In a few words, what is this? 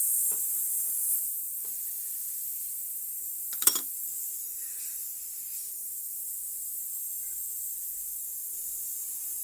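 refrigerant gas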